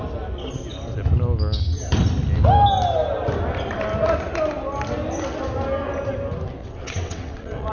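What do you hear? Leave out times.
Volleyballs smacking on hands and bouncing on a hardwood gym floor, many sharp knocks at irregular intervals, echoing in the big hall, with voices of players and spectators calling and talking.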